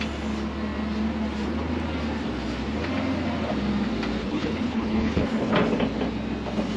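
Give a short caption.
Case 721F wheel loader's diesel engine running under load while packing chopped rye silage.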